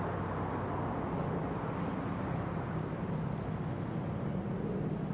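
Steady rumble of distant city road traffic, even throughout with a low hum underneath.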